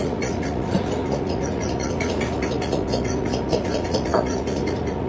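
A fork beating an egg in a small cup: rapid, light tapping and scraping against the cup, with a few sharper clicks in the second half.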